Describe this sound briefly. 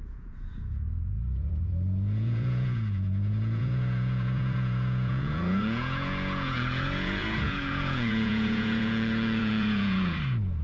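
Mercedes C32 AMG's supercharged V6 exhaust with a new Magnaflow straight-through muffler, secondary cats deleted and a Magnaflow resonator, heard from inside the cabin. It opens with quick rev rises and falls over a short run of rapid beeps, settles into a steady, slowly falling cruise.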